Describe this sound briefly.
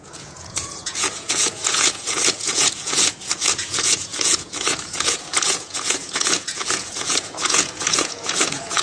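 A stack of paper banknotes being counted by hand, each note flicked off the wad with a crisp snap.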